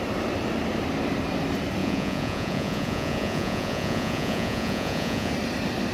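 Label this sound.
freight train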